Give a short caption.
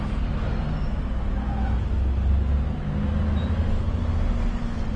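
Refuse truck's diesel engine running as the truck drives, its engine note shifting up and down several times, with road noise.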